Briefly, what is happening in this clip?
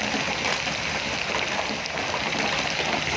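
Chicken pieces sizzling and bubbling in hot spicy sauce in a metal wok, a steady crackling hiss. A few short calls sound faintly in the background.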